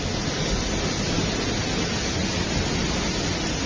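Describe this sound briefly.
Small mountain waterfall pouring down a rock face and splashing onto the rocks below: a steady, unbroken rush of water heard up close.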